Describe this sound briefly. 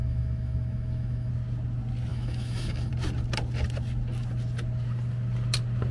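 Cardboard boxes being shifted and knocked about.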